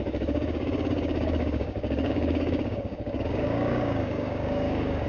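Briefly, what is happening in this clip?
Dual-sport motorcycle engine running under load.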